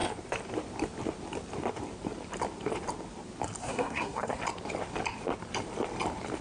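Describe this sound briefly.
Close-miked chewing of pressed boiled pork slices (pyeonyuk) and chewy seasoned dried radish strips (mumallaengi): a steady, rapid run of wet clicks, smacks and light crunches.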